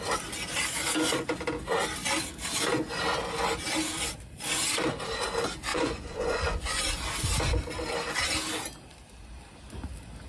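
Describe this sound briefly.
A metal turning peel scrapes and rasps against the stone baking floor of an Ooni Koda 12 gas pizza oven as the pizza is rotated.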